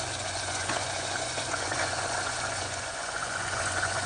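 Mutton and tomato masala sizzling and bubbling as it is fried down in a pressure cooker pot: a steady hiss with scattered small pops, over a low steady hum.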